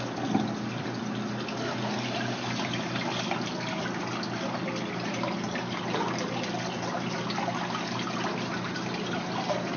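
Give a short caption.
Kitchen tap running into a stainless steel sink and a pot while clusters of octopus eggs are rinsed by hand under the stream, the water splashing over hands and eggs.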